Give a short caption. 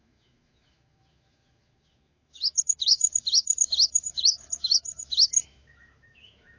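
Cinereous tit singing.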